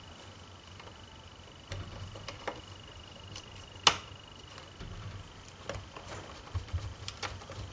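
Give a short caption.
Irregular sharp clicks and taps of a small screwdriver and screws working against an SSD's mounting bracket and a laptop's plastic drive bay as the drive's screws are fastened.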